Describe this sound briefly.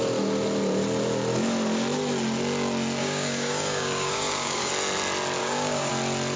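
Engines of sled-pulling vehicles running at high revs under heavy load while dragging a weight-transfer sled, the pitch rising and falling as the load and throttle change.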